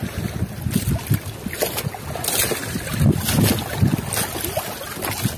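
Water slapping irregularly against a small boat's hull, with wind buffeting the microphone.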